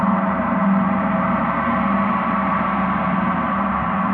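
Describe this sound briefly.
38-inch Paiste Earth Year planet gong, tuned to C sharp, played continuously with soft felt mallets: a steady, sustained wash of many overlapping tones with no separate strikes standing out.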